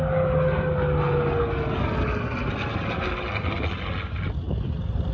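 Piston engine of a propeller-driven WWII fighter plane passing by low. Its drone slides down in pitch as it goes past, and the higher part of the sound drops away suddenly about three-quarters of the way in.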